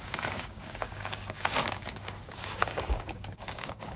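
Thin plastic packaging bag crinkling and rustling in irregular crackles as a wig is stuffed into it.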